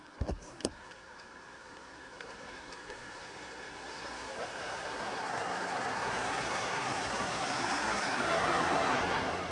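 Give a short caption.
A road vehicle passing.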